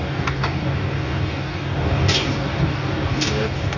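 A glass mason jar is set on a glass-topped kitchen scale and its metal lid put down on a steel counter: a few light clinks and knocks, the sharpest about two seconds in and another near the end, over a steady low hum.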